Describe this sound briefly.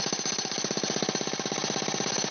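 Corded electric demolition hammer (breaker) chiselling into rock, hammering continuously.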